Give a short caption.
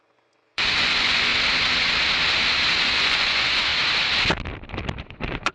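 Wind noise over a camera microphone on a motorcycle at speed: a steady loud hiss with a faint engine tone beneath.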